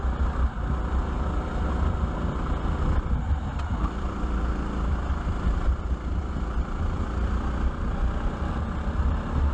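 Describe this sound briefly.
Sodi RT8 rental kart's engine running hard, heard from on board during a racing lap, its pitch rising and falling as the driver accelerates and lifts through the corners.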